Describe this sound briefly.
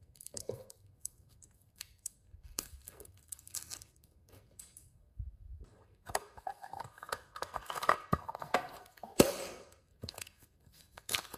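Close-up handling of plastic containers and packaging: irregular crinkling and crackling of plastic.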